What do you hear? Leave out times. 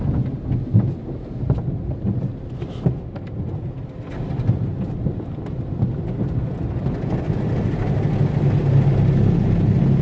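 Automatic tunnel car wash heard from inside the car. Water jets spray and patter irregularly on the body and windshield.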